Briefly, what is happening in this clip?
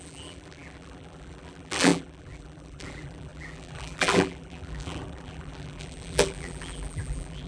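Electric drill with a paddle mixer stirring a mix in a bucket.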